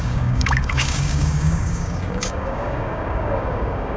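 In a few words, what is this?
water splash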